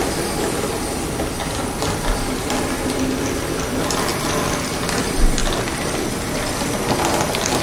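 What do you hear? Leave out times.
Model electric locomotive running on track, its small motor and wheels whirring and clicking over the rails, with a few sharp clicks along the way. It grows louder as it draws close.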